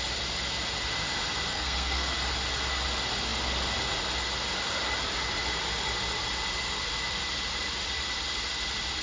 bensberg, an der bahn, staubsaugeranlage
staubsaugeranlage für pkw's, morgens
soundmap nrw: social ambiences/ listen to the people - in & outdoor nearfield recordings